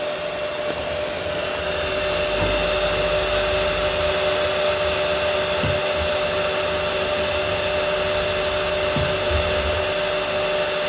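Anycubic Kobra 3 3D printer probing its bed during auto-leveling: a steady hum and whine from its motors and fans. A low rumble swells from about one and a half seconds in, and there are two faint taps later on.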